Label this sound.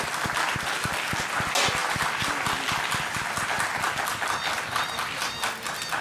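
applause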